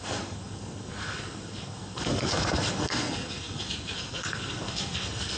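Miniature pinscher giving short, rough barks, the loudest about two seconds in, with a few faint clicks after.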